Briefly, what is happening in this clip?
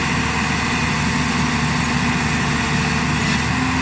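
JCB 205 tracked excavator's diesel engine running steadily at high revs, working as the machine moves itself onto a lowbed trailer.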